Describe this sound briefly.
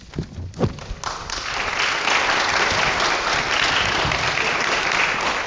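Audience applauding.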